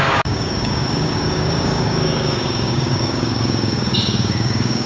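A steady low rumble, like an engine or traffic, with a constant high-pitched whine over it; a short burst of noise at the start cuts off abruptly about half a second in.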